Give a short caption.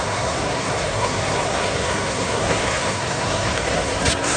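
SWT AT 36150F automatic cable tie machine working on a bag-sealing line over a steady machine hum.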